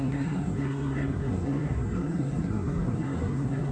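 A 1/18-scale rock crawler's Furitek brushless motor creeping at a slow crawl, nearly silent: only a faint steady low hum, with a woman talking faintly in the background. The drive is smooth at the lightest throttle, without the awful noise the stock system made at a slow crawl.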